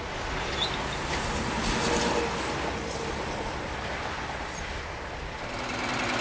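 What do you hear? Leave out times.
Heavy trucks and other road traffic driving past, one after another, engine and tyre noise swelling and fading with each pass.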